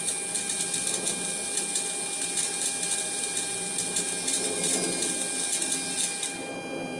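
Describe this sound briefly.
Kollsman servo altimeter's servo motor and gear train whirring, with fine ticking, as it drives the pointer and counter drums to follow the synchro.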